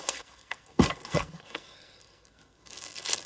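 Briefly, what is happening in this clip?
Plastic wrap crinkling as hands rummage through a plastic crate of wrapped china.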